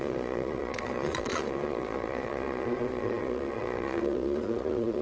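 Quadcopter motors humming steadily, their pitch shifting a little about three and a half seconds in, with a few light clicks about a second in.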